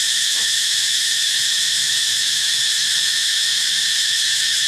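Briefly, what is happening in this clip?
Dense insect chorus: a loud, steady, shrill drone of several high pitches that never lets up.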